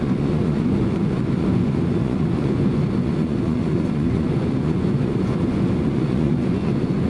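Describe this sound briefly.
Cabin noise of a Boeing 767-300 taxiing, heard from inside the cabin: a steady low rumble of the jet engines at taxi power.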